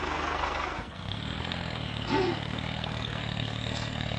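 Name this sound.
tractor engine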